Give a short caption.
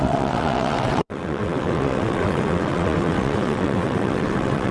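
Steady vehicle rumble with a faint whine.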